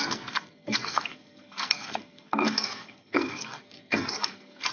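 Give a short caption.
Stone pestle pounding and bruising wet salad ingredients in a granite mortar, with a metal spoon turning them over.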